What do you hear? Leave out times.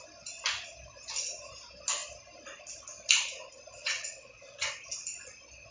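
Close-miked eating sounds.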